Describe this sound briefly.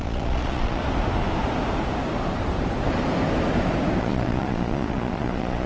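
Small waves breaking and washing up on a sandy beach, a steady surf noise with wind rumbling on the microphone.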